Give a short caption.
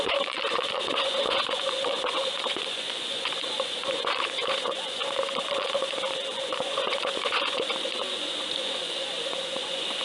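Underwater fishing camera's recording.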